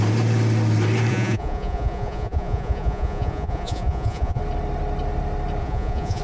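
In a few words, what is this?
truck engine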